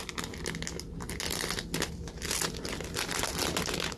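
Thin clear plastic bag crinkling in the hands as blue and white feathers are handled inside it, a run of irregular sharp crackles.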